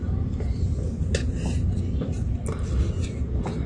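Wooden craft stick scraping and tapping against a small plastic cup while scooping out liquid silicone mold rubber. It makes a series of soft, irregular scrapes and clicks, the sharpest about a second in.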